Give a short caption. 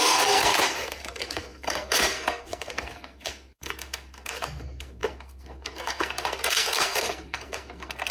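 Gun reload sounds: a string of sharp mechanical clicks and clacks of magazines and bolts, in clusters with short pauses, as several reload sequences play one after another.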